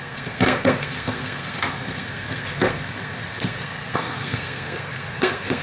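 Small screwdriver and plastic phone casing clicking and tapping while a tiny Torx screw is set into a Nexus One's case: about half a dozen light, separate clicks.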